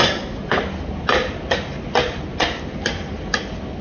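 Metal scraper and spatula clicking and scraping against the slab, about two strokes a second, as melted chocolate is worked back and forth on the surface during tempering to bring the cocoa butter to its crystal stage.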